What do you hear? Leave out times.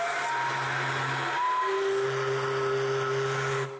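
Vessels' horns and whistles blowing long blasts.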